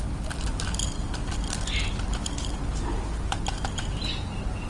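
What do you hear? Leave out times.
A soft plastic nursery pot being squeezed and flexed by hand to loosen a potted cactus, giving irregular crinkles and small clicks, with bits of dry soil and pumice dropping into a bowl. A steady low hum lies underneath.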